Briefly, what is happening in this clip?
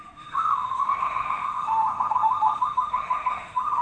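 Zebra doves (perkutut) cooing.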